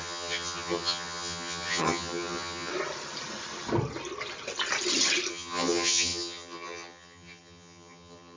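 Water running and splashing in a sink as hands are washed and a face cloth is soaked and wrung, with a few louder splashes; it dies away about seven seconds in.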